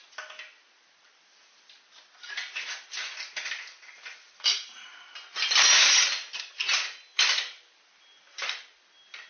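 Metal parts of a Hangkai 3.6 hp outboard motor knocking, clinking and rattling as its shaft housing is handled and the parts are fitted back together on a workbench. The knocks come irregularly, with the loudest clatter, about half a second long, around six seconds in.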